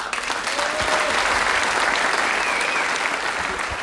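Concert audience applauding at the end of the piece, breaking out suddenly just after the start and holding steady.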